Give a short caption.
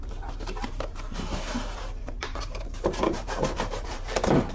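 Hands handling a cardboard product box: scattered taps and clicks of fingers on the cardboard, and stretches of cardboard sliding and rubbing as a white inner box is slid out of its printed outer sleeve.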